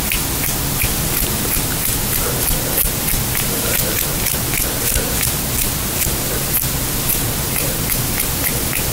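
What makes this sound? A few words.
hands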